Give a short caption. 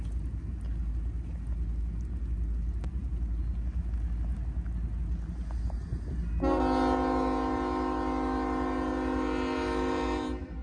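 BNSF diesel freight locomotives approaching with a steady low engine rumble while the lead unit sounds its multi-chime air horn.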